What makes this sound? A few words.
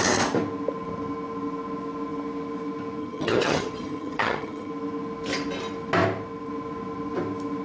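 MIG welder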